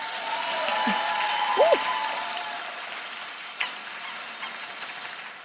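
Audience applause in a hall dying away, with a short voice sound about one and a half seconds in.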